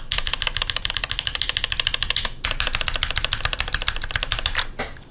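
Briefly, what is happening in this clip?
Steady typing on a custom mechanical keyboard with lubed Cherry MX Orange tactile switches, a 3 mm aluminium sandwich-mounted plate and GMK keycaps: a fast, dense stream of key presses.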